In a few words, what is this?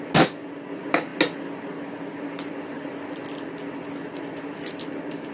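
garlic peeling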